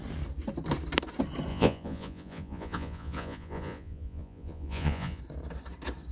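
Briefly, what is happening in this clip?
Hands fitting a 1998 Jeep Cherokee XJ's plastic instrument cluster into the dash: scattered light plastic clicks, taps and scraping as it is pushed and adjusted into place.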